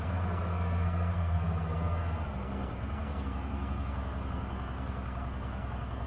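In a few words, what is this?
boat motor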